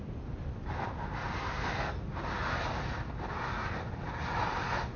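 A folded paper towel wiping out the inside of a lightly used, well-seasoned cast iron skillet: a soft, faint rubbing in several strokes, each about a second long.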